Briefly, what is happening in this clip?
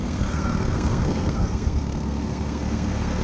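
Briggs & Stratton LO206 single-cylinder four-stroke kart engine running hard at racing speed, its pitch rising and falling as the kart accelerates and lifts through the corners, with other karts' engines close by.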